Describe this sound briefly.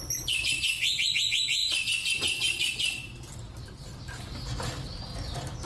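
Caged lovebirds, a Fischer's lovebird and a pale blue mutation, chattering and fluttering their wings.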